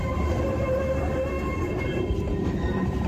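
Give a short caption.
Loaded freight wagons, boxcars and grain hoppers, rolling past at close range: a steady rumble of steel wheels on the rails, with high wheel squeals coming and going.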